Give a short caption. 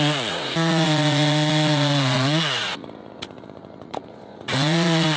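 Two-stroke chainsaw cutting into a standing pine trunk to fell it, the engine rising and sagging in pitch over and over as the chain bites.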